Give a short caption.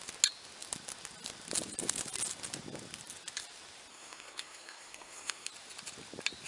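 Kitchen knife cutting and chopping an onion on a wooden cutting board: irregular sharp taps and knocks of the blade against the board.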